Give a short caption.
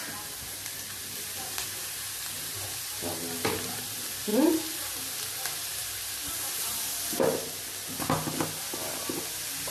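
Chopped onions sizzling steadily in hot oil in a metal kadai.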